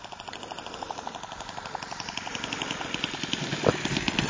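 RC scale warbird model's engine running at low throttle with a rapid pulsing beat, growing steadily louder as the plane comes in to land. A short knock about four seconds in, as the plane touches down on the grass.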